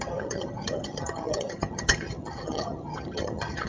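Metal spoon stirring tea in a ceramic mug, clinking against the mug's sides in quick, irregular ticks as sugar is mixed in.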